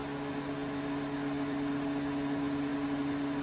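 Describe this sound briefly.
Over-the-range microwave oven running a heating cycle: a steady hum with a slow, gentle rise and fall in level.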